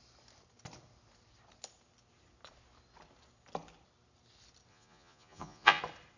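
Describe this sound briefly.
Hands handling a leather apron: leather flaps and straps shifting, paper wrapping rustling, and the metal snap hooks on the straps clinking. Scattered soft rustles.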